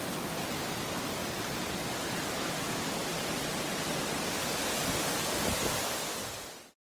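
Mountain creek water rushing over rocks and a waterfall, a steady rush that cuts off suddenly near the end.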